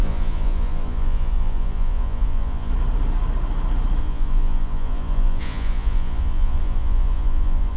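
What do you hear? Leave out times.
Big truck rig running, a steady low engine rumble, with a few short hisses of air.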